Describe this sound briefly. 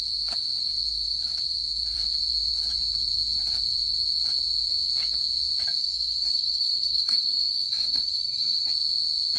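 Steady high-pitched insect chorus, with faint scattered ticks.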